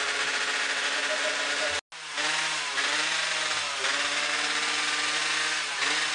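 Drag racing motorcycle engines running loudly and being blipped, the pitch dipping and rising every second or so. The sound cuts out completely for a split second about one and a half seconds in.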